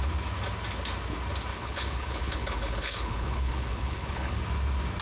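Several light, irregular clicks of small Phillips screws and a screwdriver being handled while screws are taken out of an opened hard drive, with a low steady hum underneath.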